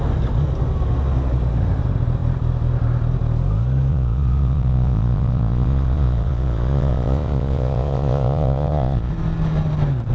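Honda CBR1000RR Fireblade's inline-four engine on its stock exhaust, pulling through town. Its pitch dips and rises briefly about three and a half seconds in, then climbs steadily in one long rev before falling off. The sound cuts to silence about a second before the end.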